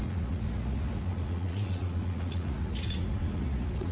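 A few light clicks and taps of small parts being handled, the sharpest about three seconds in, over a steady low hum.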